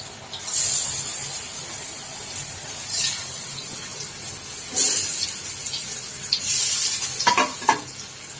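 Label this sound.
frying oil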